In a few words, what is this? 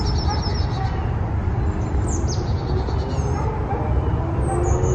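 songbird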